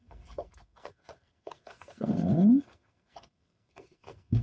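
Foam ink blending tool dabbing and rubbing ink onto card stock: a run of soft scuffs and taps. About two seconds in, a short rising pitched sound, the loudest thing here, and a soft knock near the end.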